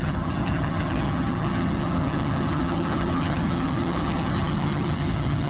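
Komatsu D85E-SS crawler bulldozer's diesel engine running steadily as the dozer backs away across the ground, with faint clanking from its steel tracks.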